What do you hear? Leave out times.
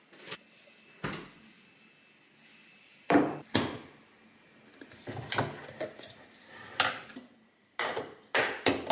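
Plastic containers being handled on a counter: a series of knocks, clatters and scrapes as a Ninja Creami pint is lidded and its outer bowl is twisted into the machine.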